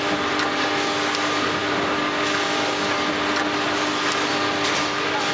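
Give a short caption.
Vertical form-fill-seal packing machine running: a steady hum of several tones.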